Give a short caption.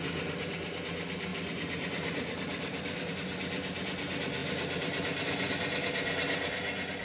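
Wood lathe running with a steady hum while a gouge cuts a spinning blank of fresh wet wood, a continuous hiss of shavings being peeled off.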